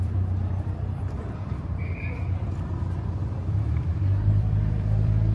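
Street traffic with a motor vehicle engine running close by, its low hum growing louder about four seconds in. A short high squeak about two seconds in.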